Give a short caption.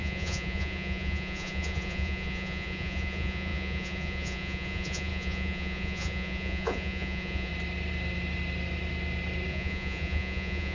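Tow truck engine idling steadily under a thin, steady high tone, with scattered metallic clicks and clinks of chain and tie-down hardware being fastened at the wheel lift.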